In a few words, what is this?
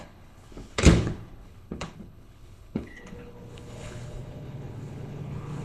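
gas stove igniter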